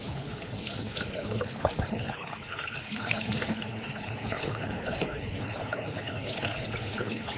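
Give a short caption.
Water running steadily from a push-top basin tap into a small ceramic hand basin.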